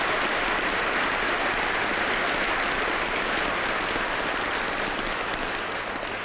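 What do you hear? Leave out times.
A large audience applauding.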